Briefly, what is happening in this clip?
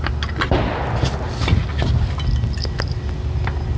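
Sharp metal clicks and knocks of a 20-gauge over/under shotgun being handled and readied, ending in three quick clicks together, over a low steady rumble of wind on the microphone.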